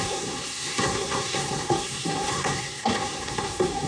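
Onions and garlic sizzling as they sauté in a pot, stirred with a wooden spoon. A few light knocks of the spoon against the pot sound through the steady sizzle.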